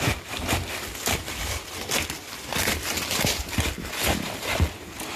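Footsteps crunching and rustling through dry leaf litter, a sharp crackle every half second or so at an uneven pace.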